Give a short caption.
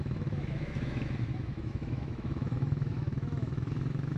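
Motorcycle engine running steadily at an even low speed, heard from on board, with wind and road noise.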